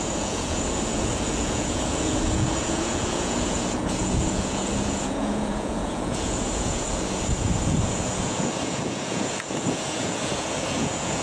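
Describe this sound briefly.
Sikorsky S-92 helicopter flying at a distance: a steady drone from its twin turboshaft engines and rotor.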